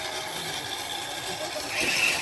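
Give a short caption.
Rasping, scraping noise of a 1/10-scale RC crawler working against roots and dirt after getting stuck.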